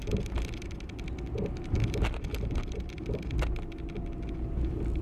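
Road noise inside a slowly moving car: a steady low rumble from tyres and engine, with many small ticks and crackles throughout.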